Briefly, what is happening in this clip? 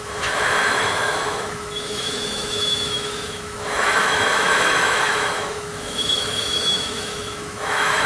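Slow, deep breathing of a person seated in a yoga breathing exercise.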